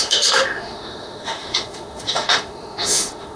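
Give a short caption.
Clicks and rustles of a small handheld audio recorder being handled, with its buttons being pressed, in an irregular run of sharp ticks.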